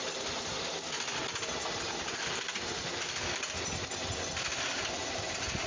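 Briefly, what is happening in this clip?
Bamboo strip slicer machine running as bamboo strips are fed through and cut, a steady dense clatter and rattle throughout.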